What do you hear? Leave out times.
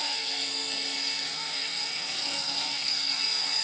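Belt CPX 450-size electric RC helicopter hovering: a steady high motor-and-gear whine over the hum of the rotor blades.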